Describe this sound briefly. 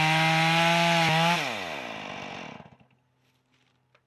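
Chainsaw running in a Granberg Alaskan mill, ripping lengthwise through a log.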